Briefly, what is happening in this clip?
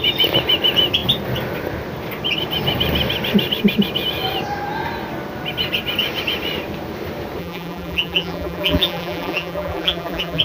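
A brood of songbird nestlings, a few days old, giving begging calls to be fed.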